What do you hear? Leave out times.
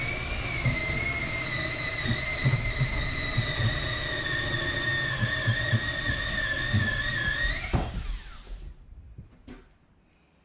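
Power drill boring into a plywood backboard.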